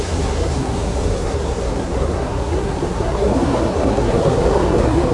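A steady rushing noise with no tones in it, growing louder about three and a half seconds in and easing just before the end.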